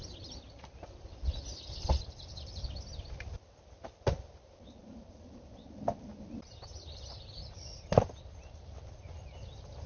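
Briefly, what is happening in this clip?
Sharp wooden knocks of logs and poles being set and tapped into place on a pole shelter frame: one loud knock.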